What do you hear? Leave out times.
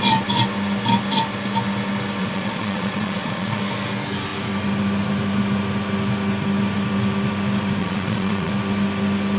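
Super NOVA apparatus running: the steady hum of its electric motor and fan, with a low drone and several higher whines held at one pitch.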